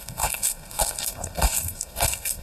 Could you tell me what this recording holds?
Squish from a pot of overcooked rice and a spoon.
Foley, Gross, Slosh, Squish, Wet